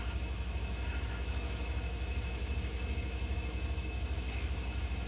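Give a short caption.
Small wood lathe running steadily with a low motor hum while a turning tool takes light cuts on a spinning mother-of-pearl pen blank.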